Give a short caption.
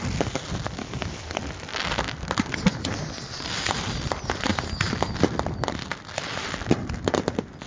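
Consumer fireworks going off: a near-continuous run of pops, bangs and crackling from a multi-shot cake firing shells that burst overhead.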